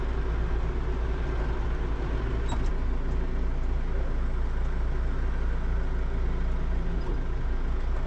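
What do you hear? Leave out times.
New Holland 4030 tractor's diesel engine running, heard from inside the cab as the tractor drives.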